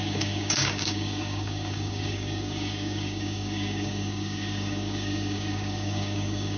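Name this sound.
sewing machine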